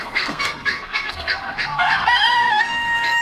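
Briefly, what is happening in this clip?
Farmyard poultry calling over one another: rapid clucking and honking from chickens, ducks and geese.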